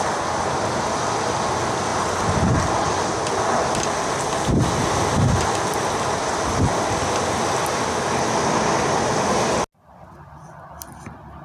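Steady wind blowing over the microphone, with several low gust buffets in the middle. It cuts off abruptly near the end to a much quieter background.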